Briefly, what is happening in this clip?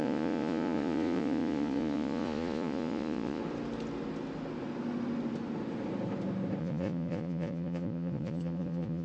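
Chevrolet Corvette C5's 5.7-litre V8 through a Corsa exhaust, out on a drive. The engine note climbs sharply under acceleration several times, dropping back after each pull, and holds steady at cruising speed in between.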